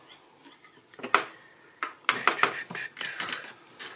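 Light metallic clicks and scrapes of heavy rebar tie wire being handled and laid against a steel ruler: one sharp click about a second in, then a cluster of clicks and scrapes from about two seconds in.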